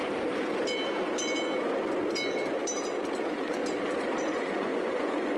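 Ride-on miniature railway train rolling along its track, a steady rumble of wheels on the rails with short, irregular metallic clicks and pings ringing over it.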